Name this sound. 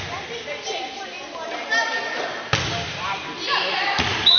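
referee whistle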